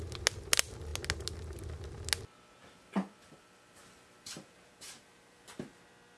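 Wood fire crackling and popping inside an open wood stove, over a low steady rumble, until the sound cuts off abruptly about two and a half seconds in. Quiet room tone follows, with four faint short sounds.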